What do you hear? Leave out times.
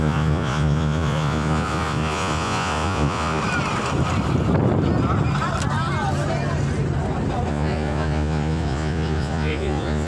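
Bus driving along, heard from inside the cabin: a steady engine hum with road and wind noise on the microphone.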